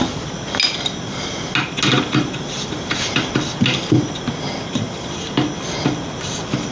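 Small metal parts clicking and clinking: a nut and washers being fitted and tightened onto the valve stem of a new TPMS tire-pressure sensor in an alloy wheel rim. The clicks come irregularly, several sharper ones standing out.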